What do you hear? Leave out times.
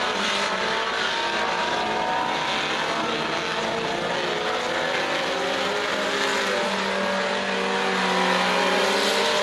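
A pack of Super Stock four-cylinder race cars running laps on a dirt oval, several engines overlapping as they rise and fall in pitch through the turns.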